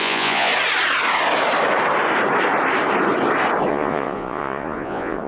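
Amateur high-power rocket motor igniting at liftoff: a loud roar that starts abruptly, holds for about four seconds, then slowly fades as the rocket climbs away.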